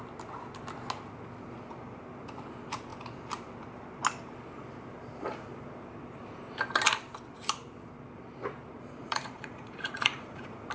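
Scattered clicks and light plastic-and-metal clatters from handling a Revue S8 Super 8 camera as the battery compartment in its pistol grip is opened and AA batteries are fitted. There are short runs of clicks a little past halfway and again near the end.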